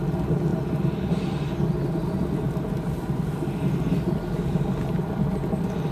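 Wort at a rolling boil in a Buffalo electric boiler, a steady low rumbling bubbling.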